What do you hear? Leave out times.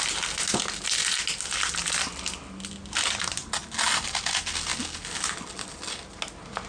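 Plastic snack wrapper crinkling and crackling as it is handled and opened, in bursts with short pauses.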